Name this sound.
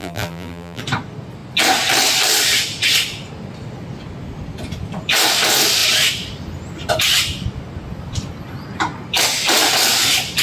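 impact wrench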